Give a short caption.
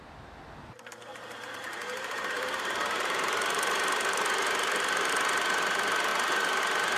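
Film projector running steadily, with a steady whine over its mechanism noise.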